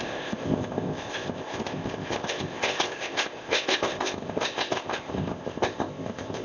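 Passenger train carriage running over jointed track, heard from a carriage window: a steady rumble with the wheels clicking over the rail joints, the clicks coming thickest in the middle of the stretch.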